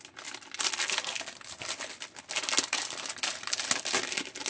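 Clear plastic cello packaging crinkling as it is handled, a continuous run of sharp crackles.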